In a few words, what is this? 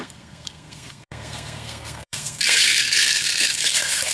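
rice grains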